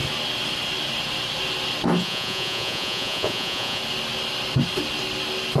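Kitchen knife knocking against a thin plastic cutting board as it cuts lengthwise through a bitter gourd: a sharp knock about two seconds in, a faint one, then two more knocks near the end, over a steady background hum.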